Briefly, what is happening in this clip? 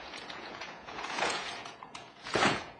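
Clear plastic packaging bag rustling and crinkling as it is handled and pulled off, in long stretches, with short clicks and a couple of knocks from the parts in the box.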